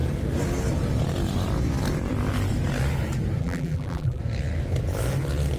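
Engines of several motocross bikes revving as riders race over sand jumps on a beach track.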